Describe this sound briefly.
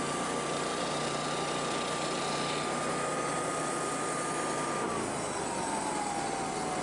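Wood-Mizer portable band sawmill running steadily and sawing through a black walnut log, its engine humming under a high, even whine.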